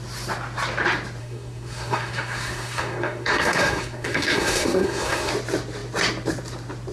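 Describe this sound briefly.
Scattered rustling and light knocks from a cello being shifted and handled between passages, over a faint steady low hum.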